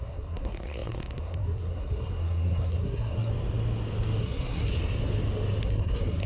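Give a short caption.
Spinning reel being cranked: its gears whir and click in short runs.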